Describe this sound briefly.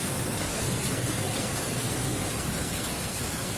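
Heavy hailstorm: rain and large hailstones pelting down on the garden, lawn and paving, a steady dense hiss with a few sharper ticks of stones striking.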